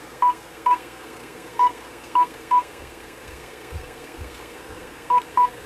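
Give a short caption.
Key tones of a Panasonic KX-TG9471 cordless phone base: short beeps at one pitch, one for each button press, coming at irregular intervals as the menu keys are pressed.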